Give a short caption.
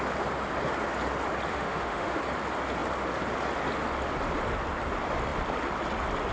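Mountain stream flowing, a steady rushing noise.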